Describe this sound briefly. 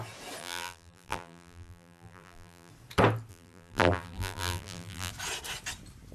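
Meat cleaver chopping lamb ribs on a wooden cutting board: about a dozen sharp chops at uneven intervals, with a few longer scraping sounds between them.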